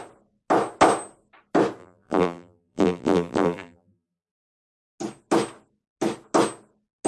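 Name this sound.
hammer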